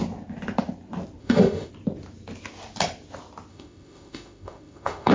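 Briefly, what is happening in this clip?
Bare feet slipping in and out of patent-leather stiletto pumps on a laminate floor: a string of soft scuffs and small knocks.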